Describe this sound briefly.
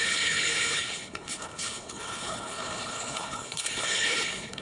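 Toy remote-control excavator's small electric motors and gears whining as it drives its tracks and moves its arm.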